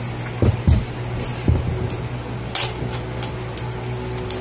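Handling noise from the partly disassembled JBL Flip 5 speaker's plastic housing: two sharp knocks a quarter of a second apart about two-thirds of a second in as it is handled and set down on a wooden tabletop, then a further knock, a brief scrape and a few light clicks.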